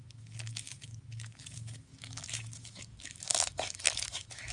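Sticky slime full of foam beads being squished and pulled apart by hand, crackling and popping in a run of small irregular clicks, with a couple of louder crackles about three seconds in.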